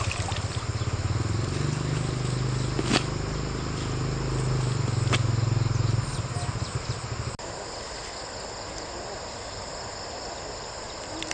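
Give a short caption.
Insects calling steadily in two high, even tones.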